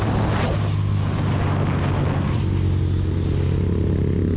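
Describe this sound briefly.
Mahindra Mojo 300 single-cylinder motorcycle cruising at road speed: a steady engine drone with wind rushing over the camera microphone.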